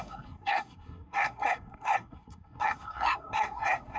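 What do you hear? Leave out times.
Small dog barking in high-pitched yaps.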